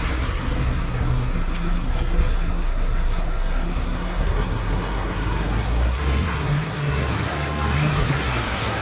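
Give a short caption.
Rain picking up on a wet city street.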